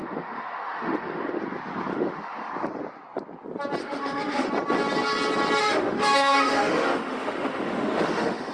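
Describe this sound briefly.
Lorries passing on a dual carriageway with steady tyre and engine noise, and lorry air horns sounding.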